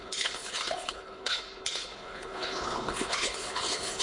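Metal spoon stirring buffalo sauce and melting butter in a stainless steel saucepan, with repeated scrapes and clinks against the pan's sides and bottom.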